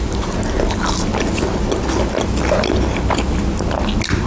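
A person chewing a McDonald's French fry dipped in sauce, with scattered small mouth clicks and smacks and a sharper click about four seconds in.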